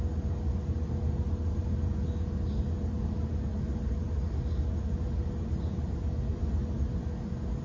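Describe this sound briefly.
Steady running noise of a Waratah A-set double-deck electric train heard from inside the passenger cabin: a low rumble of wheels on rail with a constant hum over it and a few faint ticks.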